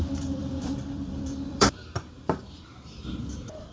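Leaf shutter of a 1950s BeautyFlex twin-lens reflex clicking as it is worked by hand: one sharp click a little under two seconds in, then two lighter clicks in quick succession. The shutter is firing again after restoration.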